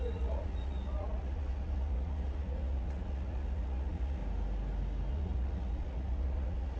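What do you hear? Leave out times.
Steady low background rumble of machinery or traffic.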